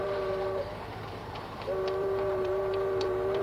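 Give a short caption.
Steamship's horn sounding two long blasts, each a steady chord of several tones.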